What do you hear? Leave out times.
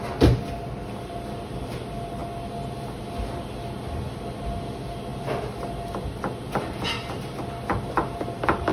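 Kitchen clatter: scattered knocks and clinks of dishes and utensils being handled during food preparation, over a steady hum.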